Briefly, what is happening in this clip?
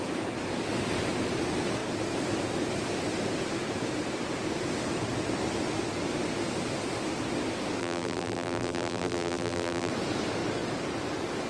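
A muddy river in full flood rushing through rapids: a steady, unbroken rush of turbulent water.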